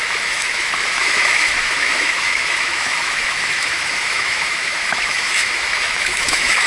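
Fast, shallow river riffle running over rocks: a steady rushing hiss of flowing water, swelling a little near the end.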